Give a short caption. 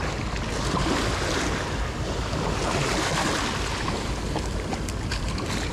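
Sea waves washing onto the shore.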